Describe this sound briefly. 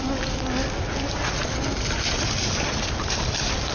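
Mosquitoes whining close by.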